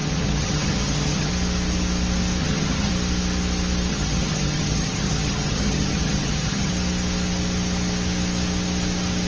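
Steady hiss with a low electrical hum of several steady tones underneath, unchanging throughout.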